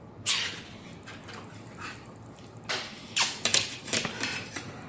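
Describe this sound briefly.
Knife and fork cutting a fried pork chop on a plate.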